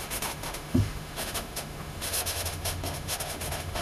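Felt-tip permanent marker writing on paper: a faint run of short scratchy strokes, with a light knock about a second in.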